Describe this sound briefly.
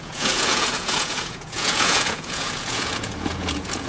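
Bubble wrap and paper packing rustling and crinkling in several short bursts as items are lifted out of a cardboard box, with a few low murmurs between them.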